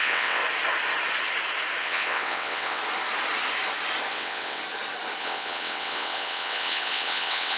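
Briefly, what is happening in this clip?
Dry ice blasting wand firing compressed air and dry ice pellets at an alloy wheel: a loud, steady hiss that cuts in suddenly and holds evenly.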